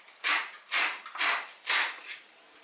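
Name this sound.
pepper mill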